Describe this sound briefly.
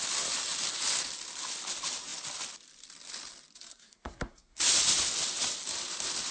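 Thin plastic bag crinkling and rustling loudly as potting soil is scooped out of it.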